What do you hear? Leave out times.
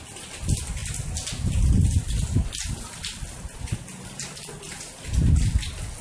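Heavy rain falling steadily.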